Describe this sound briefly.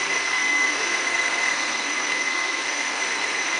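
Leaf blower running steadily: a rush of blown-air noise with a high, steady whine over it that holds the same pitch throughout.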